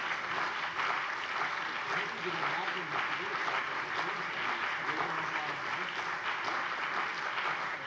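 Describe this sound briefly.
Long, steady applause from the members of a parliament, many hands clapping without a break, following the close of a speech.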